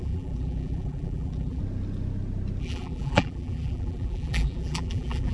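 Steady low rumble of a car, heard from inside the cabin. A single sharp click comes a little past halfway, with a few faint ticks about a second later.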